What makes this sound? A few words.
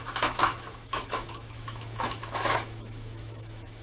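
screws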